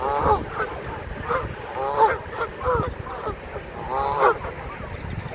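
Canada geese honking: a string of short honks from several birds, one every second or so, with the loudest calls near the middle and toward the end.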